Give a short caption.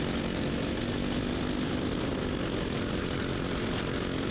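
Racing go-kart engine heard onboard under hard throttle.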